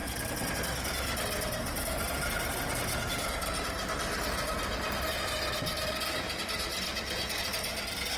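A motor running steadily, with a faint wavering whine over a constant low drone; it cuts off abruptly near the end.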